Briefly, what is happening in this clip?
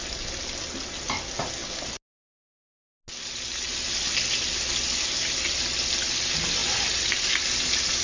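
Breaded salmon pieces deep frying in a pot of hot oil: a steady bubbling sizzle, about three minutes into the fry.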